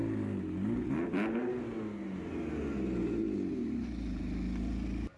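Ferrari 348's 3.4-litre V8 engine revving in a series of blips, its pitch rising and falling. It cuts off suddenly about four and a half seconds in.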